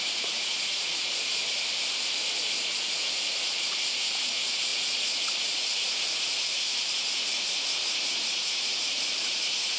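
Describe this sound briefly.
Cicadas singing in chorus, a steady, dense, high buzz.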